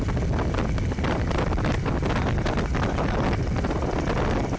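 Loud wind rush on the microphone of a camera carried on a moving vehicle, continuous and gusty with rapid crackling, over road and vehicle noise.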